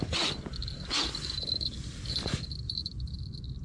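Small fishing bite bell tinkling faintly as it is hung on the line, a thin high ringing that flutters on and off. Two loud rustles of gloved hands handling the gear come in the first second or so.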